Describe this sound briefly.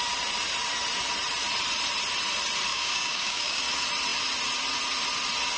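Sawmill saw running steadily as a hill meranti log is fed through it: an even, high-pitched whir with a faint steady tone, unchanging throughout.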